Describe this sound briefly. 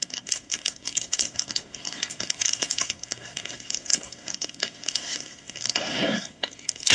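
Log fire crackling: spruce twigs and needles burning along the top of a nodya log, with irregular sharp pops.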